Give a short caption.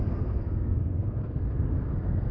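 Honda Hornet 160R single-cylinder motorcycle being ridden over a rough, stony road, with its engine and the ride making a steady low rumble and no pauses.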